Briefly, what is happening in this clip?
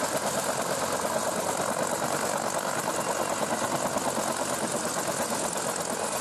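Bell UH-1 Huey helicopter running on the ground after start-up: its turbine engine and two-blade main rotor turning, with a fast, even beat from the blades over the engine's steady noise.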